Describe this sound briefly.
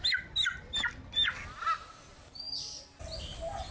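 Chicken squawking while being caught and held by hand.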